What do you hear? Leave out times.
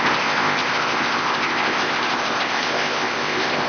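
Fair Snocrete 848A tractor-mounted snowblower shredding a Geo Metro's body: a loud, dense, rapid clatter and grinding of the auger and impeller tearing through metal.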